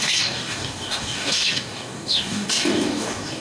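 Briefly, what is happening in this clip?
Several young puppies whimpering and squeaking, with short, high cries that rise or fall in pitch, over and over.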